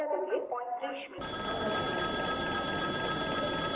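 Railway public-address audio cuts off about one and a half seconds in. The rumble of a train rolling through a station follows, with a steady high-pitched ringing tone over it.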